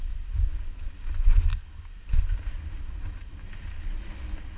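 Wind buffeting a helmet-mounted GoPro Hero 2's microphone while a mountain bike rolls fast down a dirt trail, a low rumble of tyres and bike rattle under it. A couple of knocks from the bike jolting over bumps come about one and a half and two and a half seconds in.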